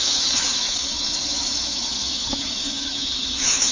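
A steady, loud high hiss with a fainter low hum beneath it, a single short click about halfway through, and the hiss swelling briefly near the end.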